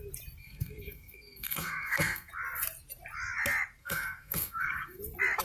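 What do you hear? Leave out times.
A machete chopping into the husk and soft shell of a green tender coconut to open it.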